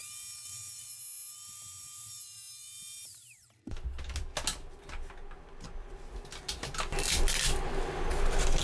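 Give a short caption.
Trim router (RYOBI MTR-42) running at high speed and cutting wood, a high whine mixed with rough cutting noise and sharp spikes.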